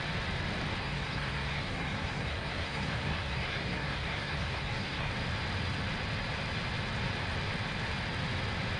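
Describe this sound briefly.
Steady cabin noise inside an Airbus A321neo cockpit while taxiing on idle thrust: an even hiss with a low rumble, unchanging throughout.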